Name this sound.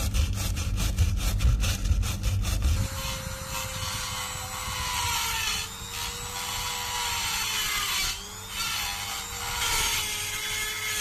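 hand tools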